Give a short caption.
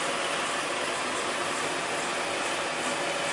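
Bokö milling machine running under power: a steady mechanical hum and rattle of its motor and gearing, with a few held tones through it.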